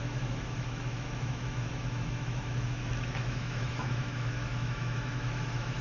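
The 6500 RPM cooling fan of a Bitaxe SupraHex Bitcoin miner running steadily: a constant whir over a low hum.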